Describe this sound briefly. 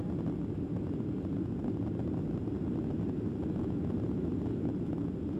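Steady cabin noise of a Ryanair Boeing 737 airliner climbing out after take-off: an even, low drone of jet engines and airflow heard from inside the passenger cabin, with no change in level.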